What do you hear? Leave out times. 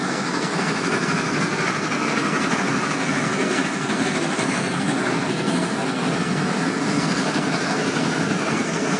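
Steam-hauled excursion train's passenger cars rolling past on the track.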